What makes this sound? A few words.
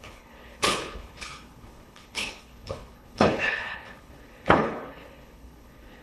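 newel post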